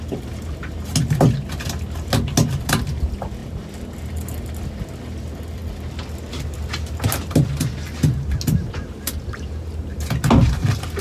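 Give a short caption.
Scattered knocks and taps of rod, tackle and a small black bream being brought aboard a small fishing boat, over a low steady hum.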